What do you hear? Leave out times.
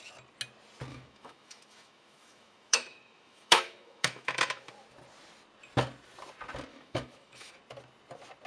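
Irregular sharp clicks and knocks of hard plastic as the plastic case of an HP/Agilent E3611A bench power supply is pried at its clips with a pry tool and handled.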